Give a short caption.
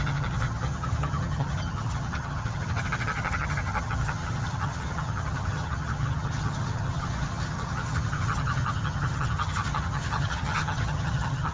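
A dog panting rapidly in several spells, over a steady low rumble.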